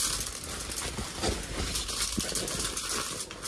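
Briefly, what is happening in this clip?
Aluminium foil crinkling and crackling as it is handled and folded by hand.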